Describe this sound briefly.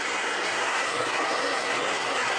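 Valve seat machine's spindle running steadily with its cutter cutting a multi-angle valve seat in a cast-iron Ford 460 cylinder head.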